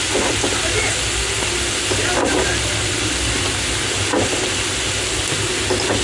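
Sliced onions sizzling steadily as they fry in oil in a metal pot, with a couple of sharp knocks about two and a half and four and a half seconds in.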